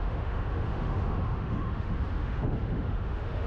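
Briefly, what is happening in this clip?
Steady, loud mechanical rumble and hiss of running machinery.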